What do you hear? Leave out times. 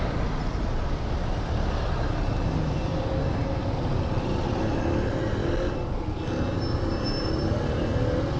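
Honda Dio 110 cc scooter being ridden through town traffic: its small single-cylinder engine running steadily under a heavy rumble of road and wind noise on the camera microphone.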